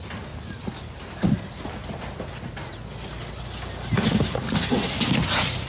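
A baby elephant moving about on sand: a couple of soft thuds early, then louder scuffing and knocking from about three and a half seconds in as it comes up close.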